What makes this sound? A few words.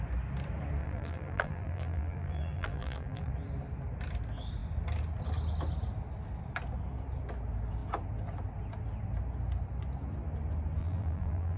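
hand tools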